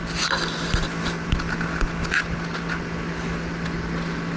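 Several irregular knocks and rustles of a handheld camera being moved and reframed in the first couple of seconds, then only a faint steady hum.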